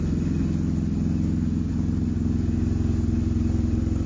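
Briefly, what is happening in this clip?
BMW R nineT's 1170 cc air/oil-cooled boxer twin idling through a full Schnitzer aftermarket exhaust.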